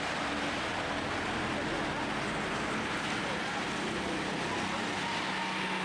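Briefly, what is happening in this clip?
Street traffic: car engines running and passing at the curb.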